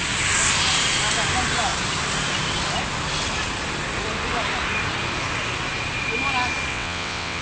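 Coach bus diesel engine idling steadily, a low even rumble.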